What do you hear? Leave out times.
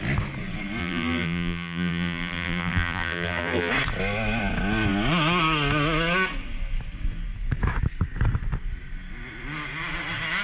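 Husqvarna 125 motocross bike's engine revving up and down through the gears while riding a dirt track.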